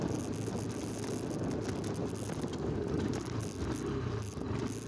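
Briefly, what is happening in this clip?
Motorcycle riding at a steady speed along a bumpy dirt track: a steady low engine rumble without breaks.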